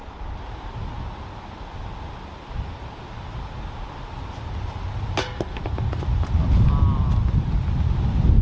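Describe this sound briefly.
Wind buffeting the microphone in gusts, a low uneven rumble that swells and fades.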